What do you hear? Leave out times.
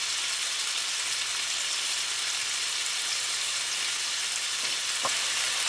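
Cubes of pork tenderloin sizzling steadily in hot canola oil in a frying pan as they sear.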